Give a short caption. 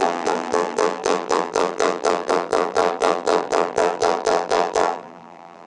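Hammer driving cable staples into a wooden pole-barn post.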